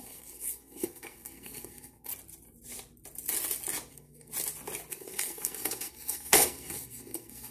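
Cardboard shipping box being opened by hand: packing tape tearing and cardboard flaps crinkling and rustling in irregular bursts, with one sharp, loud crackle about two-thirds of the way through.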